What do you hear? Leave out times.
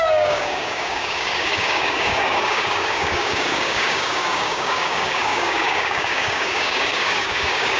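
A TGV high-speed trainset passes at speed.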